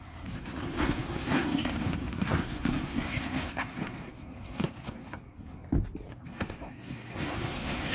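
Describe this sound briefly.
Handling sounds of getting into a car: footsteps, keys jangling and rustling, with several sharp thumps from the car door and the cabin.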